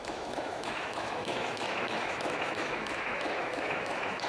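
Spectators applauding a point in a table tennis hall: a dense patter of many hands clapping that swells about half a second in and stops near the end.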